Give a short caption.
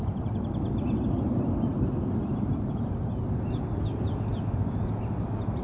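Birds calling from a roost tree by the water: short high chirps and squawks scattered throughout, over a steady low rumble.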